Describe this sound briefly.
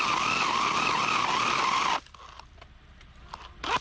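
Battery-powered mini cordless chainsaw whining as it cuts into a cedar trunk.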